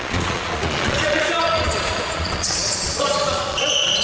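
Basketball being dribbled on a wooden court floor during a fast break, a run of irregular low thumps, with players' voices echoing in a large hall.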